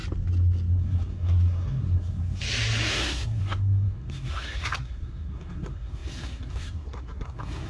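Chinchilla scampering on a fabric floor liner: light pattering footsteps and scratchy rustles, with one longer rustle about two and a half seconds in, over a low steady hum.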